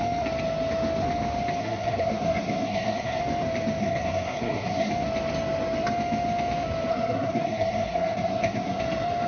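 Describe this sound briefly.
Container freight train running past on the rails with a dense, loud rumble.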